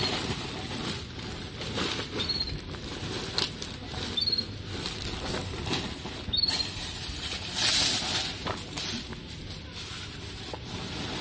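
Dry banana leaves and woven plastic sacks rustling and crackling as they are handled and stuffed, with a louder crinkle about two-thirds of the way through. A faint short high chirp sounds a few times in the background.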